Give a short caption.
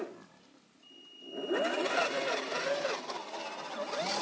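Axial SCX10 II scale RC crawler's brushed electric motor and geartrain whining, the pitch rising and falling with the throttle.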